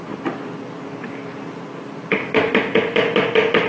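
A few faint clicks, then from about two seconds in, a rapid run of sharp, ringing knocks at about five a second: a batter-coated stand-mixer whisk being tapped against the rim of the mixing bowl to shake off chocolate cake batter.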